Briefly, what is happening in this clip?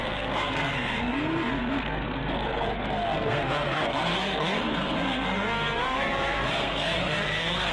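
Several radio-controlled off-road buggies racing, their small two-stroke engines revving up and down and overlapping in a constant high-pitched drone.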